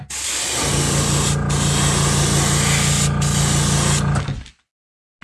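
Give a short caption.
Airbrush spraying burnt umber paint in long passes. Its hiss breaks off briefly several times as the trigger is eased, over the steady hum of the air compressor.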